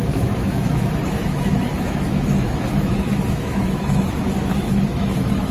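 Street traffic: cars moving slowly along the street, a steady low rumble of engines and tyres.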